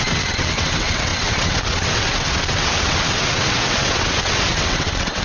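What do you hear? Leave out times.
Loud crackling static from a breaking-up analog FPV video link.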